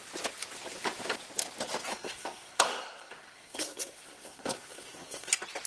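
Socket ratchet on an extension clicking in short runs while backing out small bolts, mixed with light metal clinks of tool and bolts; the sharpest clink comes about three seconds in.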